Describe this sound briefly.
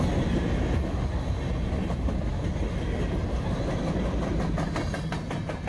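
Covered hopper cars of a freight train rolling past close by, a heavy steady rumble with wheel clatter.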